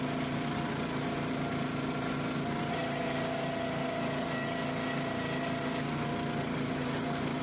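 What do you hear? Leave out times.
Countyline hydraulic log splitter's engine running steadily.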